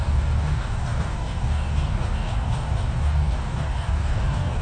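Squirrel barking an alarm call, short faint calls repeated about four times a second over a low wind rumble.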